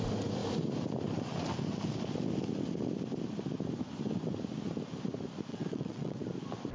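Subaru Outback driving slowly along a gravel road, its tyres crunching steadily over loose stones. The sound stops abruptly near the end.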